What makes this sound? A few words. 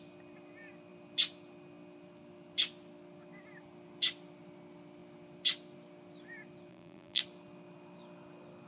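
mockingbird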